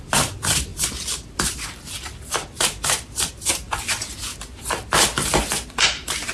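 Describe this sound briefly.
A deck of oracle cards being shuffled by hand, overhand style: faint, irregular clicks and slides of card stock as small packets drop from one hand into the other.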